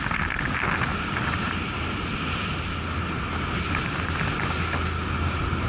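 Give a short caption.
Wind and handling noise on a body-worn camera's microphone, a steady rushing hiss.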